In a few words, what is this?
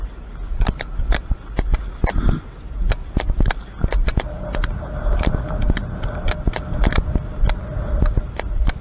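footsteps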